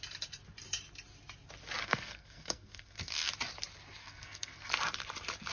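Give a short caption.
Plastic packaging and bubble wrap crinkling and rustling as hands rummage through a cardboard parcel and pull out a pink mailer bag, in irregular crackles with a few sharper rustles.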